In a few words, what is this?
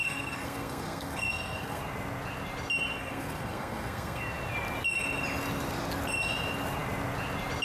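bird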